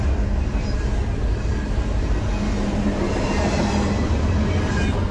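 Freight train rolling past: a steady, loud rumble with a low hum running through it.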